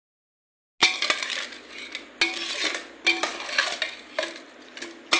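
A steel spoon scrapes and clinks against a stainless steel pot as it is stirred, in repeated strokes, some of which leave a brief metallic ring. The first second is silent.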